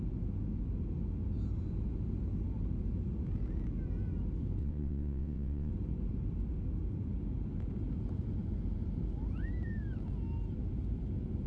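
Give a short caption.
Steady low cabin rumble of a Boeing 737-800 jet airliner descending on approach, engine and airflow noise heard from a window seat inside the cabin.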